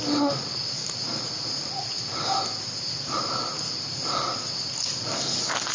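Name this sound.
owl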